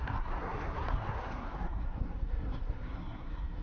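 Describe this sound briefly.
Outdoor city street ambience.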